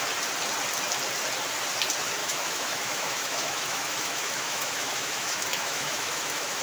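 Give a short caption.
Heavy rain falling steadily onto flooded ground and garden foliage: a dense, even hiss with the odd sharper drip tick.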